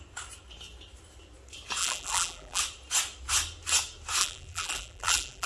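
Ring nut being screwed by hand back onto the threaded lamp socket of a Flos Arco lamp, clamping the dome and its perforated reflector. It gives short rubbing scrapes at about four a second from about two seconds in.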